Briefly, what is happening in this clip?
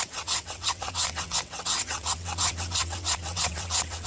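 A knife scraping down a stick of resinous fatwood in rapid, even strokes, raking off fine shavings for tinder.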